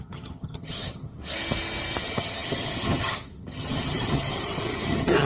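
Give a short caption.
Cordless drill boring a bolt hole through an enclosed trailer's aluminum side wall.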